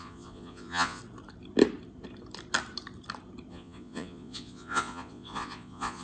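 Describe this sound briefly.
Close-up chewing of clay.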